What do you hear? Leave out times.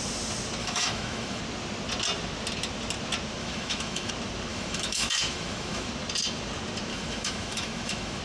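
Small metal parts clinking and tapping as a steel bracket and its bolt are handled and fitted by hand against an aluminium frame. Scattered sharp clicks.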